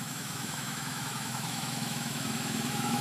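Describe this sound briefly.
A motor vehicle passes by unseen.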